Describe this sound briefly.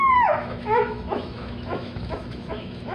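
Newborn Labrador retriever puppy crying.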